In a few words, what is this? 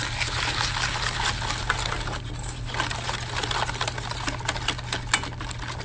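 whisk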